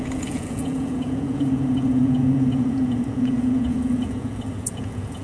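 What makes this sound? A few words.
car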